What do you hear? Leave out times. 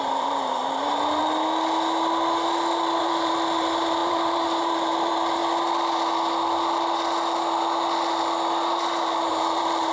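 Electric angle grinder running steadily as it smooths a goat's horn, a steady whine.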